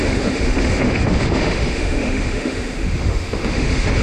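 Mountain bike riding over dirt: wind rumbling on the action camera's microphone and tyres rolling on the trail, with a few short knocks and rattles from the bike over bumps.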